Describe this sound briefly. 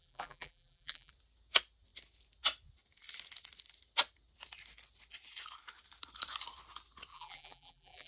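Glittery purple clear slime being squeezed out of its round plastic tub by hand: sharp plastic clicks and crackles.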